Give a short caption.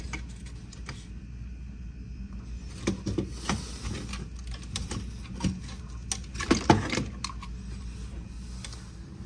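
Screwdriver work on a contactor's terminal screws and wires being pulled free of the lugs: scattered small metallic clicks, taps and scrapes.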